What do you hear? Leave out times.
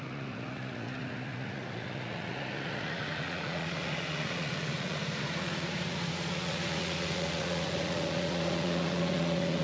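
Motorboat engine approaching, getting steadily louder.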